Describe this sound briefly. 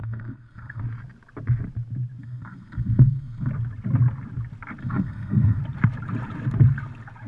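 Water sloshing and splashing in and around a swamped wooden dory, heard through a camera fixed to the boat, with many irregular knocks and splashes as a person climbs aboard.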